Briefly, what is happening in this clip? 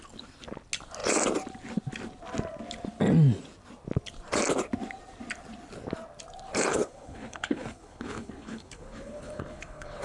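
Close-miked eating sounds of a person eating rice and dal by hand: wet chewing and mouth smacks in about six louder bursts, with quieter squishing and clicking between as the rice is mixed on a banana leaf.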